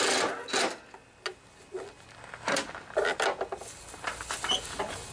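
Cordless drill-driver running for just under a second, backing a bolt out of a riding mower deck's plastic belt cover. It is followed by a few scattered clicks and knocks as the cover and hardware are handled.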